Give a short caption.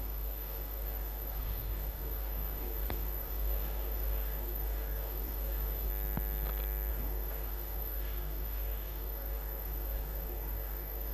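Steady electrical mains hum and buzz in the recording, unchanging throughout.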